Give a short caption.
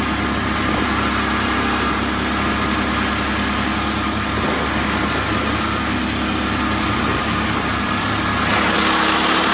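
Mud-Skipper 8–16 hp Sport surface-drive mud motor's small gasoline engine running steadily as it pushes the jon boat along.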